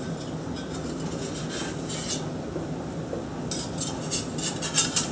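Slotted metal spatula scraping and clinking against a cast-iron skillet while fried eggs are loosened to slide them out of the pan: a few strokes about one and a half seconds in, then a quick run of scrapes from about four seconds on.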